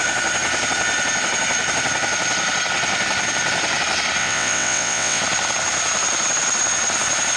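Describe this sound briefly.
US Army helicopters, UH-60 Black Hawks and a twin-rotor CH-47 Chinook, running on the ground with rotors turning: a loud, steady turbine and rotor noise with two steady high-pitched whines.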